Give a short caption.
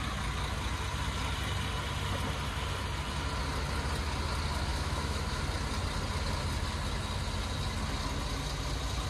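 Heavy diesel truck engine idling steadily, with a deep, even sound.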